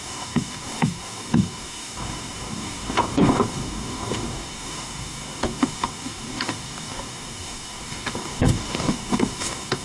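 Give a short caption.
Hyundai i30 rear door.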